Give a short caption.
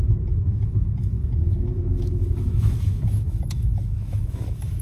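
Low, steady engine and road rumble heard inside the cabin of a moving Lexus.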